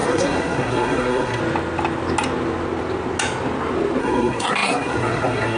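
A few sharp metallic clicks of pliers working on the metal valve body of an LPG stove burner, about a second apart, with a short cluster of clicks near the end, over a faint low hum.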